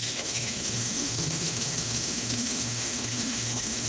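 Kitchen faucet running in a steady stream into a stainless steel sink.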